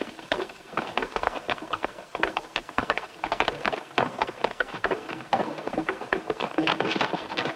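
Hoofbeats of two horses galloping over hard, rocky ground: a rapid, irregular clatter that grows louder from about five and a half seconds in as the horses come closer.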